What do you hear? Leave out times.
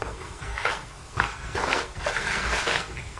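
Hand kneading pizza dough in a plastic bowl: moist flour and dough squishing and rustling in irregular strokes.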